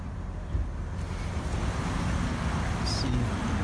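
Wind rushing over the phone's microphone with a low rumble, swelling into a broad hiss about a second in, with a faint knock just before.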